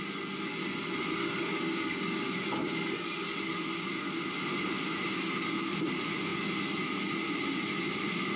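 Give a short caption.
Sawmill bench saw running steadily as timber is fed through it.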